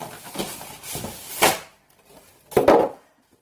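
Cardboard box and packaging being handled: a rustle ending in a sharp scrape, then a short dull knock about three seconds in.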